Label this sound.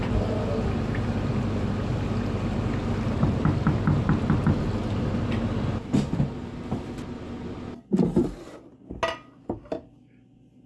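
water tap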